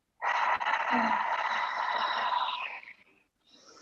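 One long breath out, about two and a half seconds, heard as a steady breathy hiss with no voice in it.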